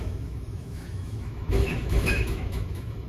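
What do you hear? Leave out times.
Schindler inclined traction elevator car running on its sloping track.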